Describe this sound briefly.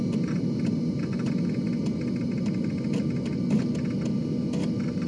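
Floppy disk drive running: a steady low whir from the spinning disk, with faint, irregular ticks and clicks of the read/write head stepping.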